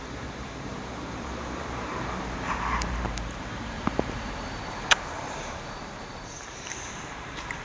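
A few sharp clicks, the loudest a little past halfway, as a monk parakeet's beak works at a child's teeth through the cage bars, over a steady background rumble that swells briefly in the middle.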